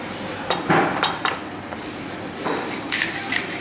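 Tabletop spice grinder being twisted by hand over a plate, giving short dry grinding crackles: a few about a second in, then a quicker run of them near the end.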